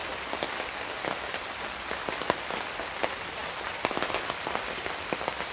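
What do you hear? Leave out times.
Steady rain falling on a tarp overhead, a constant hiss dense with many sharp individual drop hits.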